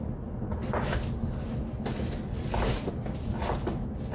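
Chef's knife cutting through sweet potato on a cutting board: about five separate short cuts, the sharpest about half a second in.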